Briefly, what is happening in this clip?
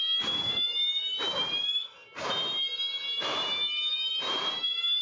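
Fire alarm sounders going off together, a Wheelock MT-24 horn among them.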